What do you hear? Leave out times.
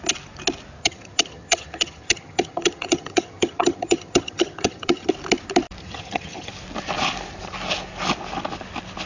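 Light clinks and scrapes of small metal parts being handled.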